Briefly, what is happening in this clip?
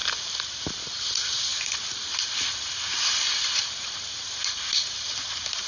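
Steady high hiss with a few sharp clicks and light taps as metal-and-wood folding knives are handled.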